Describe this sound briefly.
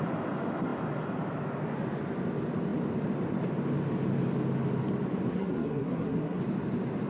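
Road noise inside a moving car: a steady rumble of tyres on fresh asphalt and the engine, with a faint steady hum through much of the first two-thirds and a few light clicks.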